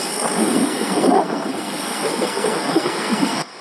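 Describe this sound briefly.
Town street traffic and road noise heard from a moving bicycle, with cars and a truck running close by. The sound changes abruptly several times, as short stretches are cut together.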